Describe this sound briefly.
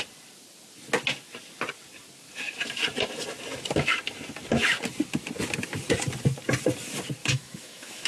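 A cat scuffling inside a wooden drawer while play-fighting a person's hand.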